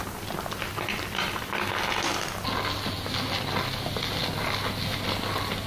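Gloved hands scrubbing a thick shampoo lather through long hair: a dense, wet crackling and squishing of foam. A steady low hum runs underneath.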